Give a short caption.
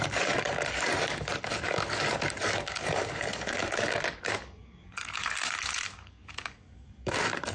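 Broken slate pencil sticks clattering against each other and the plastic storage box as handfuls are scooped up, in repeated rattling bursts with short pauses between them.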